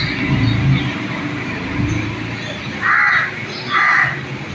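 A crow cawing twice in quick succession, two short harsh calls about three seconds in.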